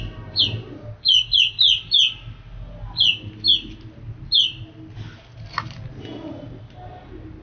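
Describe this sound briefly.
Small birds chirping: short high chirps, often in quick pairs or clusters, over a low steady rumble.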